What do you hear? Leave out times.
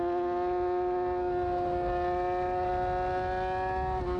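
A Yamaha R6's inline-four engine, breathing through an Akrapovic short end can, running high in the revs while the bike rides at speed, with wind rush underneath.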